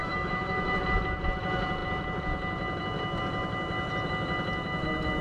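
Dutch level crossing bell ringing steadily with very rapid strikes as the barrier arms rise, over a low rumble.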